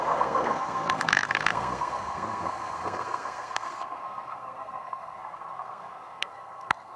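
A long passenger train's coach wheels clattering over the rails as the train moves away, fading steadily, with a steady high tone under the clatter. A burst of rattling comes about a second in, and a few sharp clicks follow near the end.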